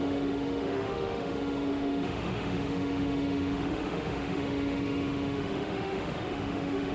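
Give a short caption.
Steady mechanical hum and rumble of a passenger train car, with several low steady tones from its machinery, one of which drops out briefly now and then.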